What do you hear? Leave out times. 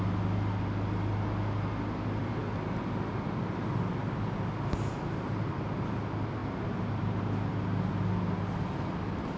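Steady low hum of a running motor vehicle over an even rushing background.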